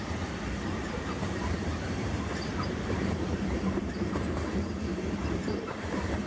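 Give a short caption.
Norfolk Southern freight train.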